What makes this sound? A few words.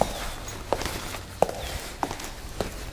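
footsteps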